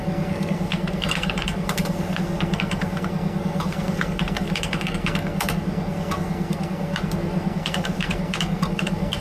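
Typing on a computer keyboard: a run of irregular key clicks starting about a second in, over a steady low hum.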